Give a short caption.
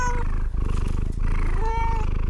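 Domestic cat purring loudly and steadily, with meows on top.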